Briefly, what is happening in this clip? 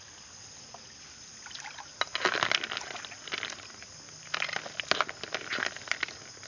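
Boiled snail shells knocking and clattering against a metal slotted ladle and wok as they are scooped out of the boiling broth.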